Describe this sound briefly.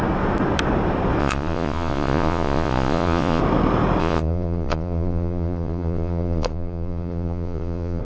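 Wind rushing over a motorcycle rider's helmet at speed, with the single-cylinder engine of a Husqvarna Vitpilen 250 running underneath, its pitch rising and falling with the throttle.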